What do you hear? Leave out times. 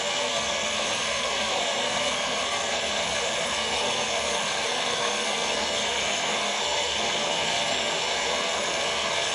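Waterfall cascading over tiered pools: a steady, even rush of falling water.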